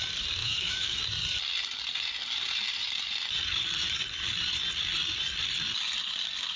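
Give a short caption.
Whole coffee beans rattling into a stainless steel hand-crank burr grinder.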